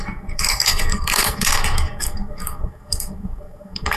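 Foil wrapper of a Pokémon booster pack crinkling and tearing as it is opened by hand: a string of sharp, irregular crackles, thickest in the first two seconds, then a brief lull and one more crackle near the end.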